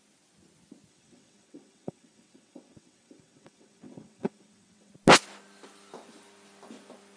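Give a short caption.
Irregular soft knocks and bumps of handling.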